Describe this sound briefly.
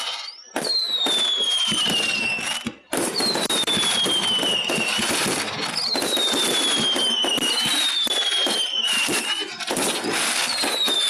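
Fireworks display: a dense, continuous run of bangs and crackles.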